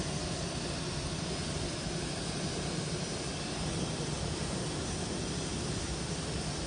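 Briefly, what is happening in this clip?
Rolls-Royce turbofan jet engine running steadily on the ground during an engine ground run after a borescope inspection: a constant low hum under a broad rushing hiss, holding the same level throughout.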